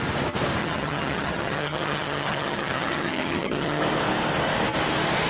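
Street traffic noise with a motor vehicle's engine running close by, steady throughout.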